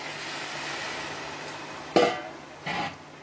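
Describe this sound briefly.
Water pouring into a steel pot of rice and moong dal fried in hot mustard oil, a steady hiss.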